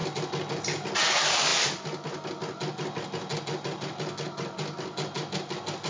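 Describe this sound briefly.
CNY E900 computerized embroidery machine stitching steadily, its needle working in a rapid, even rhythm as it fills a design.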